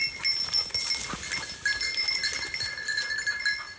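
Small bell on a hunting setter's collar tinkling faintly and irregularly as the dog moves through the cover.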